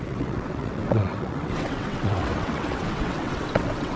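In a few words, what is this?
stream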